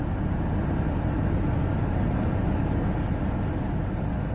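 A tanker truck and a car running at speed along a highway: a steady low engine and road rumble that swells slightly and eases.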